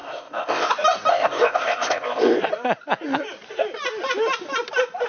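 People laughing and exclaiming, in short, quickly changing bursts of voice with no words caught.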